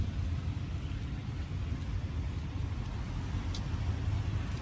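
Street traffic noise: a steady low rumble of passing vehicles, with a few faint ticks.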